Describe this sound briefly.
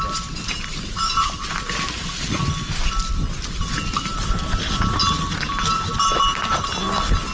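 A herd of goats and sheep, their neck bells ringing and jingling steadily, with now and then a low animal call.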